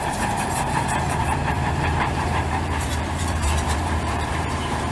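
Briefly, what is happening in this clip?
Crawler bulldozer's diesel engine running steadily under load, with a continuous metallic clatter from its tracks.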